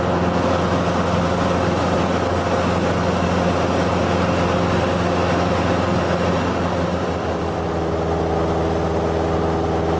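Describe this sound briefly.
Cabin noise of a Cessna 172N Skyhawk in flight: its four-cylinder Lycoming engine and propeller drone steadily.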